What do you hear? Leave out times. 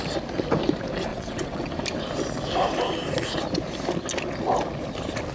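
People eating pork back-bone stew: wet slurping, chewing and sucking meat off the bones, with repeated light clicks of metal tongs and chopsticks against steel bowls and the pan.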